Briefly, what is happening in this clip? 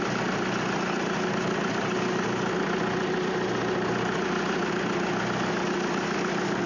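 Tractor engine running steadily, heard close up from the operator's seat.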